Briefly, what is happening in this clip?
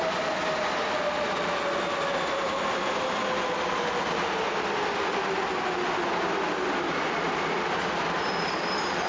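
Berlin U-Bahn train arriving at a station.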